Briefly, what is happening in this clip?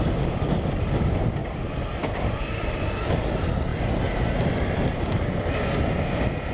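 Honda CRF250L's single-cylinder four-stroke engine running at varying throttle on a rough dirt track, with heavy rumble and wind on the helmet-mounted microphone.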